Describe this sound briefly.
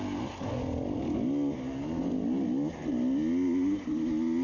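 Enduro motorcycle engine heard from on board, revving up and down constantly as the throttle is opened and closed, with short dips between bursts.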